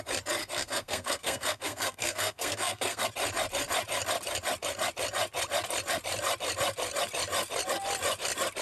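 Collapsible buck saw cutting through a green branch with fast, even back-and-forth strokes, several a second. The sawing stops abruptly near the end as the blade goes through the branch.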